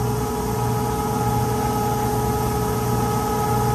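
Steady drone of running machinery in a ship's engine room: a constant low hum with several fixed tones above it and an even hiss.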